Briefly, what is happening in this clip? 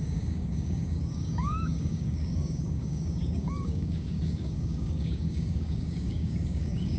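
Birds calling.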